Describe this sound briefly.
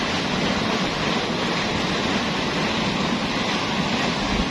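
Pumped canal water gushing steadily from a large outlet pipe and splashing into a concrete tank, a loud, even rush.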